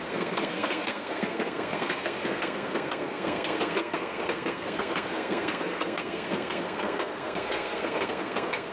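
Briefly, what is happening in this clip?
Railroad car rolling along jointed track, heard from on board: a steady rumble with frequent sharp clicks of the wheels over rail joints.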